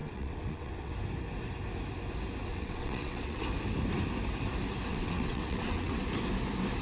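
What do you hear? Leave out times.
ChME3 shunting diesel locomotive hauling a passenger train out.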